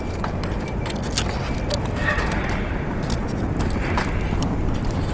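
Wood fire burning down toward embers in a titanium fire pit, giving scattered sharp crackles and pops over a steady low rumble.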